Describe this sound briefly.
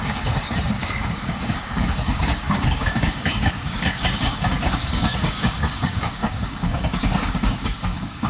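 Two steam locomotives, an LSWR T9 and an SR U class, double-heading a passenger train.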